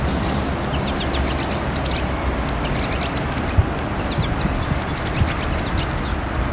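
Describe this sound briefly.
A flock of pine siskins twittering: many short chirps, one after another almost without pause, as the birds talk to each other incessantly.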